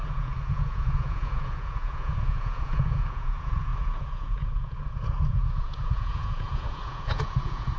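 Wind buffeting the microphone, a heavy steady rumble, over small waves washing onto a sandy shore. A few sharp clicks near the end.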